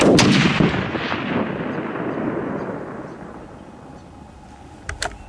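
A single shot from a Lithgow LA102 bolt-action rifle in .243 Winchester, a sharp report with a long echo that fades over about three seconds. Near the end come a few quick metallic clicks as the bolt is worked for the next round.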